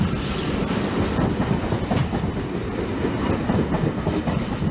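NSW TrainLink V set double-deck electric train rolling past close by, with repeated clacks as its wheels run over the rail joints.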